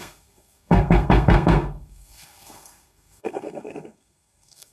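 Knuckles knocking on a glass-panelled wooden door: a loud run of quick raps about a second in, then a second, quieter round of raps a couple of seconds later.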